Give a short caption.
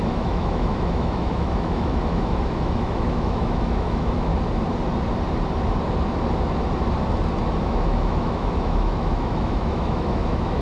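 Steady rushing airflow and engine hum inside a Boeing 737-800 flight deck, descending on approach with flaps extended.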